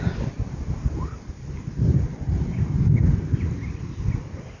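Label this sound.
golf club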